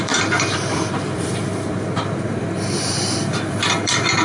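A few light metal clicks and taps as a thin steel rod is worked through the pin hole of a cast aluminium sword guard seated on the blade, with a short hissy scrape about three seconds in.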